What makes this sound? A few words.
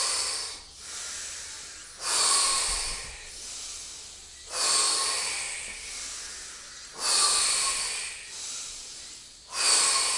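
breathing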